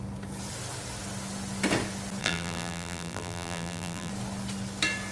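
Sauce sizzling in a wok of simmering eggs, the sizzle growing brighter about half a second in as the glass lid comes off, with wooden spatulas stirring. Three sharp knocks against the pan, about two, two and a half and five seconds in, the last two ringing briefly.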